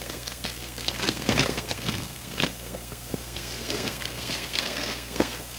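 Tissue paper and plastic wrapping rustling and crinkling in irregular bursts as a present is pulled out of its box by hand.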